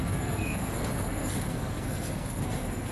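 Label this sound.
diesel locomotive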